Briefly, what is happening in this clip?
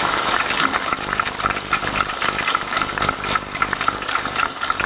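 Audience applauding: a dense crackle of many hands clapping that starts suddenly and goes on at a steady level.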